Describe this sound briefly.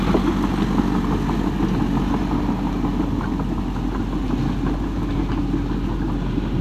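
A steady engine-like running sound that goes with the radio-controlled bulldozer and pickup.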